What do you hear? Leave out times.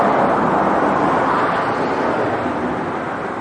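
Road traffic going past: a steady rush of tyres and engines that swells and fades.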